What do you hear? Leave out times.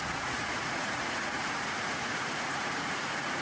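Heavy rain pouring steadily onto leaves and muddy ground, a constant hiss.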